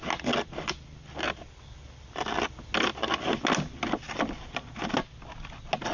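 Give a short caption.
A thin clear plastic drink bottle being cut with a knife and handled, the plastic crinkling and crackling in quick irregular clicks and scrapes.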